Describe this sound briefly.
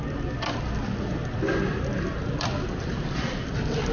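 Brittle sheets of crispy scorched rice crust (nurungji) being broken by hand on a metal tray.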